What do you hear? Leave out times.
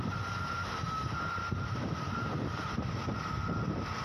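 Heavy crane's engine running steadily.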